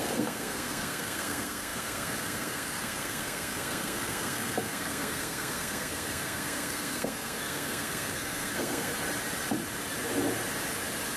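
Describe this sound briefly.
A BMW map-controlled thermostat in its metal housing handled and knocked against a wooden tabletop: scattered short knocks and clicks in several small clusters, over a steady hiss.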